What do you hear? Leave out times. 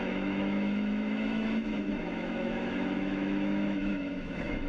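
BMW 2002 race car's four-cylinder engine heard from inside the stripped cabin at racing speed. The revs climb and drop sharply several times as the driver shifts gears and brakes into corners, short-shifting to spare an overheating engine.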